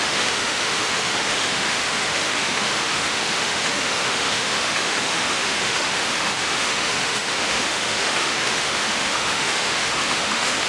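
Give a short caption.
Steady rain falling on the forest floor and its leaves: an even hiss with scattered single drops ticking through it.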